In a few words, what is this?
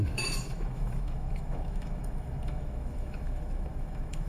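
voice, utensil clink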